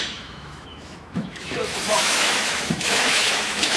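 A steel coil spring is set down on a concrete floor: one sharp metallic clang with a short ring. About two seconds in come two longer scraping stretches of about a second each, as a cardboard box is slid across the concrete.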